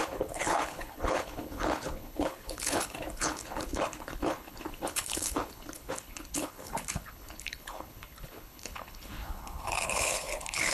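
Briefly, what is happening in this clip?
Close-miked eating: crisp, crunching bites and chewing of a breaded, deep-fried cheese pork cutlet.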